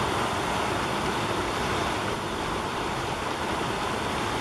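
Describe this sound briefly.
A woodland brook cascading over rock ledges into a pool: a loud, steady rush of falling water.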